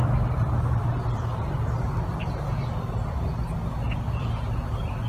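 Steady low outdoor background hum, with faint short chirps now and then.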